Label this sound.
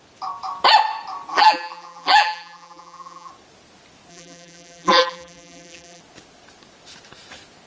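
dog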